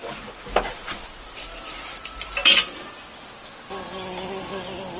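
Tableware clinking on a wooden table: a light click about half a second in and a sharp, louder clink about halfway through. In the last second and a half a steady, slightly wavering buzz starts abruptly, as of a fly near the microphone, while a fork works meat out of a plastic container.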